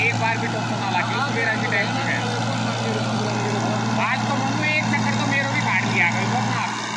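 Tractor diesel engine held at high, steady revs under load as it strains to pull free of soft soil, easing off slightly near the end. Distant voices call out over it.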